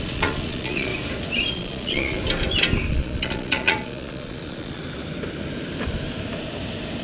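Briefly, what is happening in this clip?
Burger patty sizzling steadily on a flat-top griddle over a Coleman two-burner propane stove.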